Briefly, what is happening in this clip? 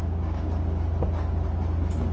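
A steady low hum throughout.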